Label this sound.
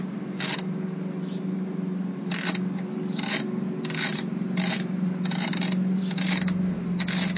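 ratchet wrench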